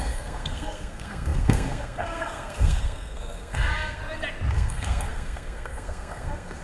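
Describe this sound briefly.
Table tennis ball clicking off the paddles and the table in a rally, the hits ringing slightly in a large hall.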